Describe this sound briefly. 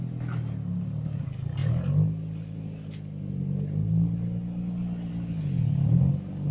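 Car engine of a half-cut car, fed from an LPG gas cylinder, running as the car is driven, its note falling and rising several times.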